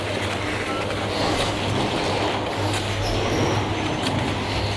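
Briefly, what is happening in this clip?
Machinery of a detachable high-speed chairlift terminal running: a steady mechanical hum and rumble as the chair passes through the station, with a rattle like rolling train wheels.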